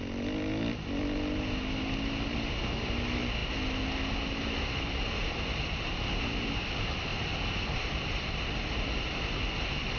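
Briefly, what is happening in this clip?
Off-road motorcycle engine running under the rider, rising in pitch as it revs and accelerates in three surges.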